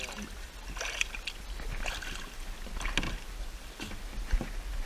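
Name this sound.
kayak splashing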